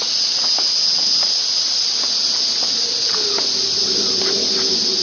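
Steady, high-pitched chorus of insects, with scattered faint clicks and, from about halfway in, a faint low steady hum.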